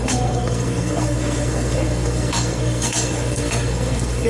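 A wooden spoon stirs and scrapes whole spices (cinnamon sticks, peppercorns and cloves) as they toast in a dry steel skillet, with a few sharp knocks of spoon and spices against the pan. Under it runs a steady low hum.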